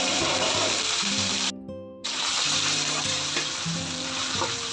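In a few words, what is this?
frying food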